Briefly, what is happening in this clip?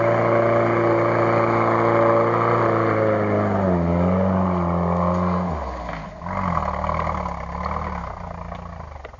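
Off-road 4x4's engine revving up and holding high, steady revs under load as it drives through deep muddy ruts.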